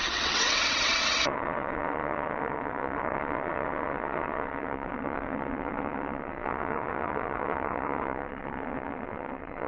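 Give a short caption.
RC car driving with its motor running, first at normal speed.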